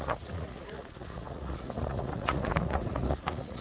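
Wind buffeting a phone microphone, with footsteps swishing through long dry grass.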